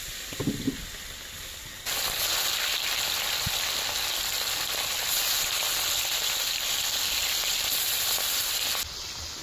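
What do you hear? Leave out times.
Pieces of fish coated in turmeric and salt sizzling in hot oil in an iron kadai, turned now and then with a steel spatula.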